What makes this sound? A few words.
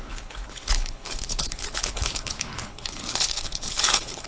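foil wrapper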